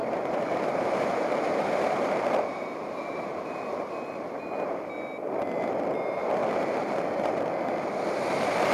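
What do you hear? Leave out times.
Paragliding variometer beeping its climb tone, a rapid run of short high beeps that steps up and down in pitch as the lift varies. Under it, air rushing past the pilot and microphone, swelling and easing with the gusts.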